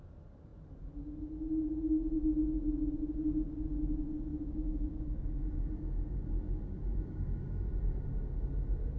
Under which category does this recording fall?
Soundscapes > Other